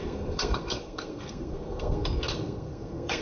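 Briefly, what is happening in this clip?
Irregular metal clicks and clinks of a 9/16 spanner working the blade bolt and steel blade on the underside of a Victa Classic Cut lawn mower.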